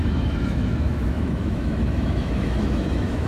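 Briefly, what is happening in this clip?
Double-stacked container well cars of a freight train rolling past close by.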